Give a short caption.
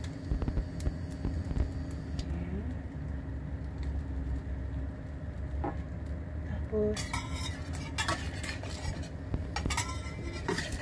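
An egg-and-bread omelette sizzling in oil in a stainless steel frying pan.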